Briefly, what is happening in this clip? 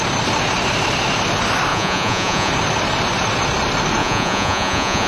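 Diesel engine of a 2006 International truck idling steadily.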